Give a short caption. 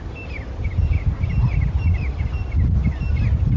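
Grey francolins calling.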